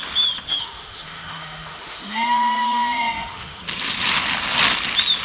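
A single bleat about a second long from the herded flock, a little over two seconds in. Short high chirps come near the start and near the end, and a loud hissing noise fills the second half.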